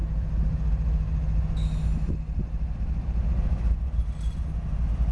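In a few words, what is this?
freight train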